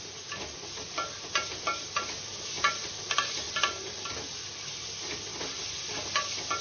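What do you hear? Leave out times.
Chopped onions sizzling in hot coconut oil in a non-stick pot as they are sautéed until soft, while a spoon stirs them, scraping and clicking against the pan again and again.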